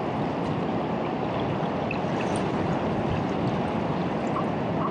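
Steady rushing of water, with a few faint small ticks over it.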